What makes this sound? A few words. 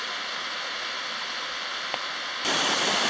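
waterfall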